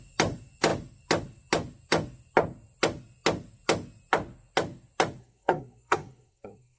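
Hammer striking upward into the timber beams and boards of a wooden floor overhead: a steady run of about seventeen sharp blows, roughly two a second, the last one lighter.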